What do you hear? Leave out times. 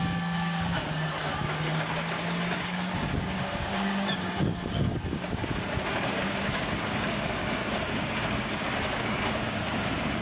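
Cold start of one of a Lockheed P-38 Lightning's Allison V-1710 V12 engines: the starter whines as the engine turns over.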